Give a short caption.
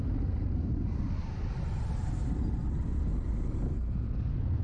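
Motorcycle riding along a dirt track: a steady, loud low rumble of the engine mixed with wind on the microphone.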